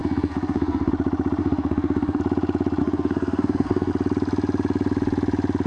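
Yamaha XT dual-sport motorcycle's engine running steadily at low speed, its exhaust pulsing evenly, heard close up from the bike.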